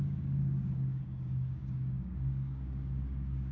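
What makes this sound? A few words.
engine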